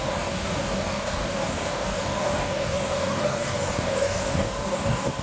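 Steady fan-like mechanical hum inside a small school bus, with a faint high whine running through it, and a few soft knocks near the end.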